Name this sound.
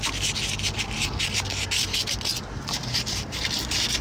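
sanding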